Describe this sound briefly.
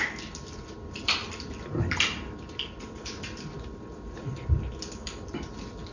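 Light clicks and taps of small objects being handled on a wooden table.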